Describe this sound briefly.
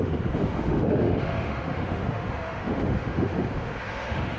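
A steady engine drone with wind rumbling on the microphone.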